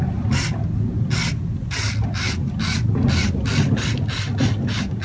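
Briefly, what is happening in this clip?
Plastic gear train of a motorized Lego Technic 42042 crawler crane clicking and ratcheting as the superstructure swings the boom round.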